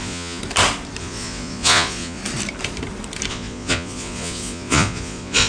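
Plastic inner frame of an LG K30 smartphone being pressed down around the battery, its clips snapping into place with about six sharp clicks at uneven intervals.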